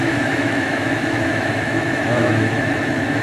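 Steady low droning hum with a thin, high whine held on top.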